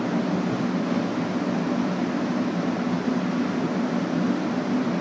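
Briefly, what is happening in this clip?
Steady running noise inside a 1966 MR-63 rubber-tyred Montreal metro car in a tunnel.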